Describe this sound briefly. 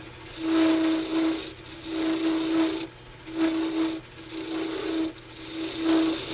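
Wood lathe spinning a cocobolo pen blank on a mandrel while a hand-held turning chisel cuts it in repeated short passes. Each pass gives a scraping rasp with a steady ringing note. Two longer, louder cuts come later on.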